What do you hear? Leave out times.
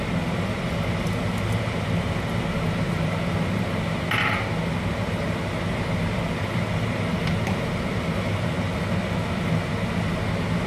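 Steady low kitchen hum with a few sharp clinks of a metal utensil against a pan of soup on the hob.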